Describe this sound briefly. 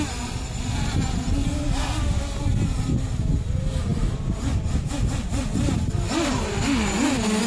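A 7-inch FPV quadcopter's motors and propellers whine, the pitch rising and falling with the throttle as it is flown in acro mode. A loud low rumble runs underneath.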